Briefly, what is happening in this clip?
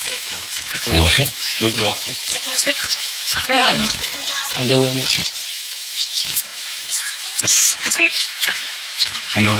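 Hybrid direct radio voice output from a MiniBox Plus FM radio scanner fed through a Zero-Gain Stall device.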